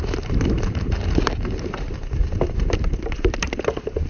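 Running footsteps on grass with the heavy rumble of a jostled body-worn camera during a sprint, and scattered sharp shots from game guns.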